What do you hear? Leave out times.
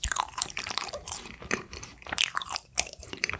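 Close-miked chewing and biting of sweet cream-filled bread: a steady run of irregular small mouth clicks and smacks.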